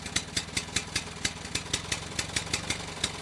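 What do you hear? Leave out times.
An engine running at a steady idle with a rapid, even chugging.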